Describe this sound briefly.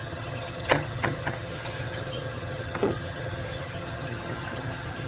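Steady low hum of a washing machine running in the background.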